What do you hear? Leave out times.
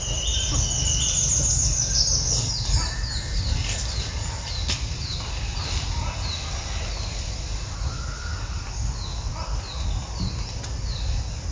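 Outdoor ambience of birds chirping in short, repeated high notes over a steady low rumble.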